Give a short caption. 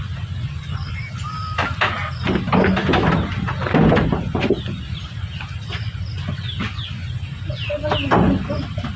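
Chickens foraging close by, with clucks and short chirping calls, over a steady low background rumble.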